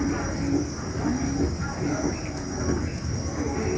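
Steady chorus of night insects, a continuous high-pitched trill that does not let up, over a low, even background of rain and storm noise.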